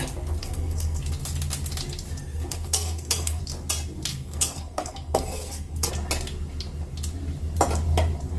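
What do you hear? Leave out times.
Metal spatula clinking and scraping against a metal kadai with irregular sharp clicks, as it stirs whole spices frying in hot oil with a light sizzle.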